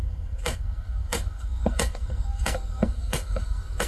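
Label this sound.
clicks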